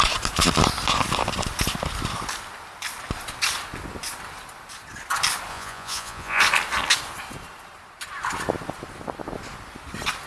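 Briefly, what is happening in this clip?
A child's small bicycle rattling and scraping over a tiled floor in irregular bursts of clicks and scuffs.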